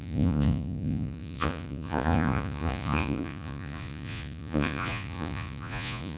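Siberian husky and husky puppy play-fighting: scattered short growls and whimpers, the loudest about two seconds in.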